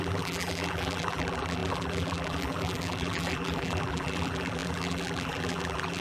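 Double-stack intermodal train's container-laden well cars rolling past close by: a loud, steady rumble of steel wheels on rail.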